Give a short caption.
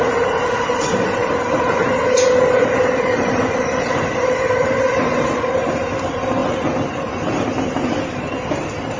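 E231-series electric commuter train running, heard from the driver's cab: steady rail running noise with a sustained whine throughout. The audio carries an added echo effect.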